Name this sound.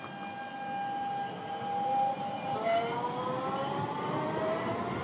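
tram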